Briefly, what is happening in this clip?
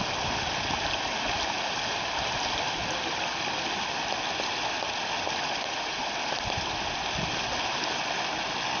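Muddy water gushing up out of a street sinkhole and churning over broken asphalt and gravel: a steady rushing.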